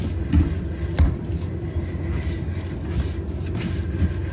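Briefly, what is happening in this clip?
Dough for rougag being kneaded by hand, with sharp slapping clacks from the dough.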